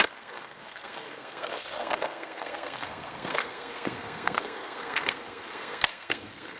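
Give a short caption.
Skateboard wheels rolling on concrete, broken by a series of sharp clacks of the board popping and landing.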